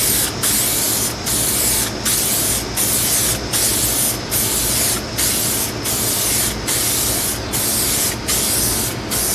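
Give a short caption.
Aerosol rattle can spraying red automotive paint.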